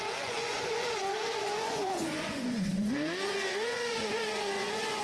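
Car-cross buggy engine revving hard at high pitch, the revs rising and falling quickly with the throttle, dropping sharply about halfway through and then climbing again.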